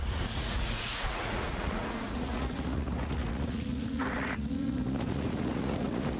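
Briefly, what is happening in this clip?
Multirotor drone's motors and propellers running, with heavy wind noise on its onboard camera's microphone.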